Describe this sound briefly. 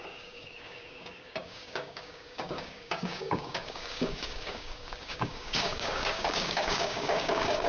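Firewood work in a beech wood: split beech wood knocking and clattering as it is axed and handled.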